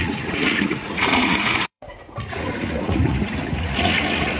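Toilet flushing: water rushing and swirling down the bowl, rinsing away the cleaner. It is broken by a brief silent gap about one and a half seconds in, then the rushing goes on.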